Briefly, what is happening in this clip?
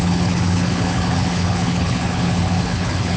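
Ford 400 cubic-inch V8 of a 1978 Ford Ranchero GT idling steadily with the hood open, an even low hum.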